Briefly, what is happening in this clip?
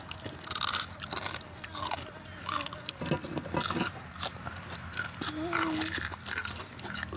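Mouths crunching and chewing crispy deep-fried pork cracklings (khaep mu), a run of sharp, crisp crunches, with a few brief murmurs between bites.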